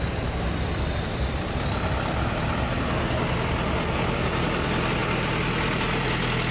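Off-road 4x4's engine running steadily as the vehicle approaches on a dirt road, with a thin high whine that slowly rises in pitch.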